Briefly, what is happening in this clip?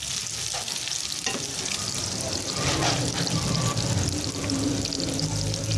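Chillies, tomato, shallots and garlic sizzling in hot oil in a wok.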